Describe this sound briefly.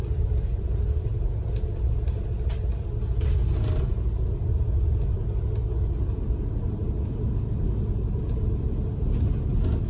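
Steady low engine and road rumble heard from inside a large moving vehicle, a bus, cruising on an expressway, with a few faint clicks and rattles from the cabin.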